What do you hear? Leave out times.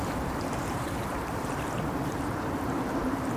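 Moving river water, a steady rushing, under a low drone of traffic crossing a bridge.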